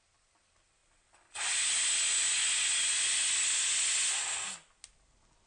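Pigeon aluminium pressure cooker venting steam in a loud, even hiss for about three seconds, released by hand to let out the pressure at the end of cooking; the hiss cuts off sharply, followed by a single click.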